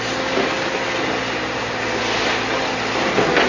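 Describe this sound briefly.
Liebherr R926 compact excavator's diesel engine running steadily while the tiltrotator bucket works the slope.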